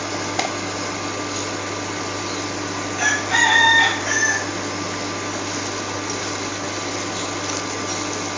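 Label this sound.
appliance hum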